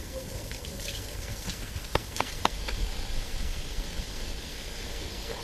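Outdoor ambience: a steady hiss with scattered light ticks, then from about halfway a low rumble of wind buffeting the microphone.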